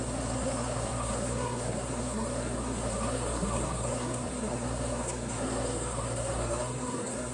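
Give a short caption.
Diesel engine of a Swaraj 744 FE tractor idling steadily.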